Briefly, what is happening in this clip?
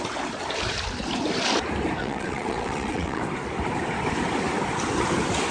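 Fast-flowing muddy floodwater rushing and churning, a steady noisy wash.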